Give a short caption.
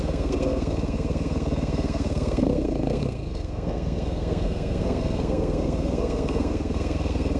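Dirt bike engine running as it is ridden over a rough trail, its pitch rising and falling as the throttle is worked.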